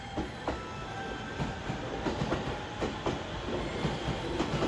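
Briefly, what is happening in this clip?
E231-series electric commuter train pulling out and running away down the line.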